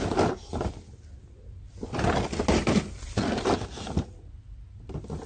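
Cardboard Hot Wheels multipack boxes being handled and shifted on a store shelf: several short bursts of rustling and knocking, loudest in the middle.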